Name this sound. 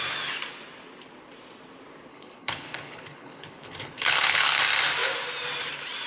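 impact wrench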